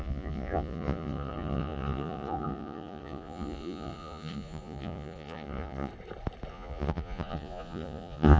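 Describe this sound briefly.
Muffled underwater sound beside a diver on a closed-circuit rebreather.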